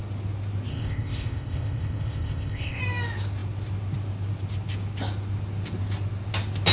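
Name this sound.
pet animal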